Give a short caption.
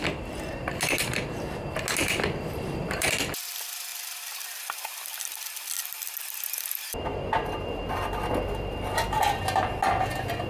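Hand ratchet pipe threader worked on a steel pipe.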